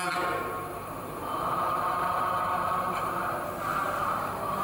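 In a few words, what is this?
prayer chant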